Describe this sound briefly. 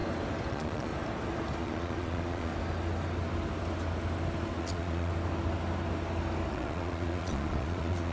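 Steady low machine hum in a workshop, with a few light metallic clicks as a band saw blade is handled and set in the copper clamps of a butt welding machine.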